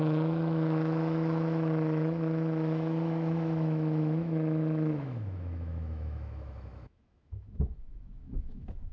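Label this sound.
truck engine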